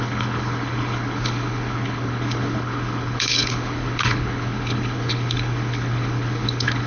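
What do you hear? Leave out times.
Clicks and clacks of a Panasonic VEQ-0935 remote control's plastic case, rubber keypad and circuit board being handled and pulled apart.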